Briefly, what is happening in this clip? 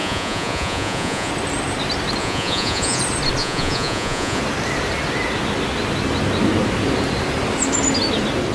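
Woodland ambience: a steady background rush with small birds giving short, high chirps now and then.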